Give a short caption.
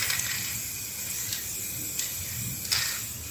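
Aerosol spray-paint can sprayed in several short hissing bursts.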